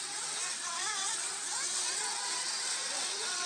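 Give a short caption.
Several 1:8 scale nitro RC off-road buggies racing at once, their small high-revving engines overlapping in a continuous buzz, each pitch rising and falling as the cars accelerate and brake around the track.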